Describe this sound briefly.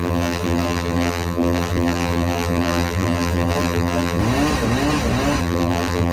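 Husqvarna 3120XP two-stroke chainsaw running hard as it cuts through a thick trunk, its pitch wavering under load.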